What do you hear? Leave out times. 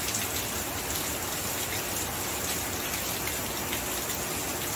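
Steady rain falling: an even hiss with many small, scattered drop ticks.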